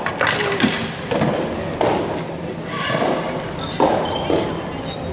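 Soft tennis balls knocking off rackets and the wooden gym floor: about seven sharp, irregularly spaced hits, each ringing on in the echo of a large hall.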